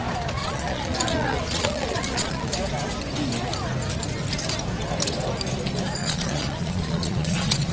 neoscenes: tap dancers on Courthouse Square
AZ, USA